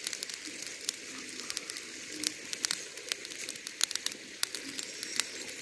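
Lump-charcoal embers in a grill crackling, with faint irregular pops and snaps.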